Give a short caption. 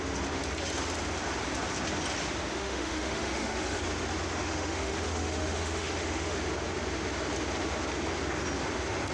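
Demolition-site machinery: heavy diesel plant running steadily with a low drone.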